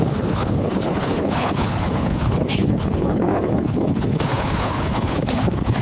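Loud, steady wind buffeting the camera microphone, a deep rumbling noise with no break.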